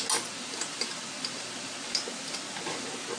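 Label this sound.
string handling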